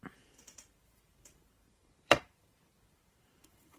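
Small objects being handled on a craft table: a click and brief light rustle just after the start, then one sharp tap about two seconds in.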